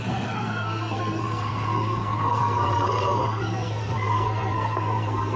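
JCB 3DX backhoe loader's diesel engine running steadily, with a whine that swells louder from about two to three and a half seconds in.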